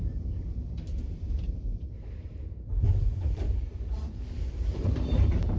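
Traction elevator in operation: a steady low rumble of the car and machinery, with scattered clicks and knocks. It gets louder about halfway through.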